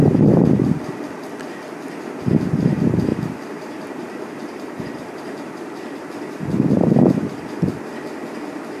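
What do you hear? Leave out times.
A thick, mashed mixture of jackfruit and chicken being stirred in an aluminium pan with a steel spoon.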